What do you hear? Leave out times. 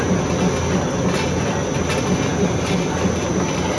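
Two-colour flexographic printing press running, its paper web feeding steadily through the rollers: a steady low hum with a constant high whine and faint rapid ticking.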